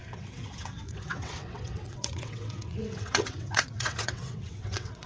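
Scattered light clicks and taps of fingers tearing kachori and scooping potato curry from a steel bowl, two of them sharper about three and three and a half seconds in, over a low steady hum.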